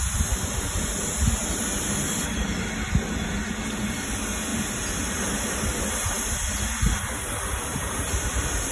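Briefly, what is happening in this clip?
Pressure-washer wand spraying water against a pickup truck's door jambs and lower body, a steady hiss.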